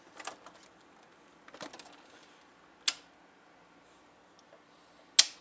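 A few sharp clicks and small knocks of hands handling wires and a circuit breaker inside a metal breaker panel. The loudest click comes about five seconds in.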